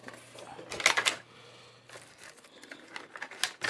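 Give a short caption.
Plastic packaging crackling and clicking as an action camera is unpacked: the clear plastic tray and bags are handled and the camera in its clear plastic waterproof housing is lifted out. The sounds come in clusters of sharp crinkles and taps.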